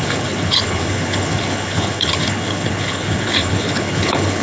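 A few faint, scattered clicks and taps of a hand working among loose coral rock while probing a crab hole, with one sharper click near the end.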